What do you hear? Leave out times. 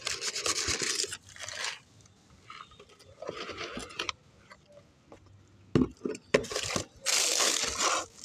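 A steel scoop scraping potting soil out of a plastic tub and pouring it into a clay pot, in three long gritty bursts.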